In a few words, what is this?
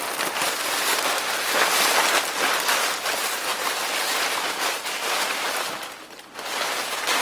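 packaging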